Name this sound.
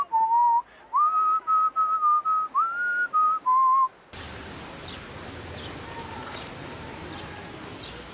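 whistling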